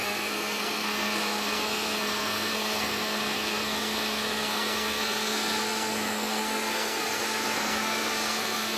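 Countertop electric blender running at a steady speed, puréeing boiled saag greens with yogurt and water: a loud, even motor whir with a steady hum that switches on abruptly just after the start.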